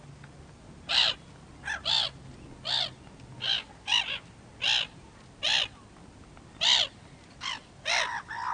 woudsend: lynbaen - the city, the country & me: seagulls
fighting seagulls
the city, the country & me: june 21, 2011
Woudsend, The Netherlands, 21 June 2011